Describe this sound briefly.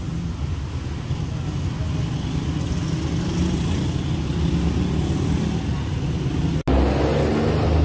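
Street traffic: the engines of a minibus and motorcycles running in a slow, crowded street, with people's voices in the background.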